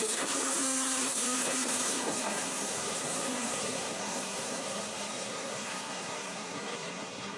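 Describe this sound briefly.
ÖBB Railjet passenger train passing close by at speed. Its rumble builds as it approaches.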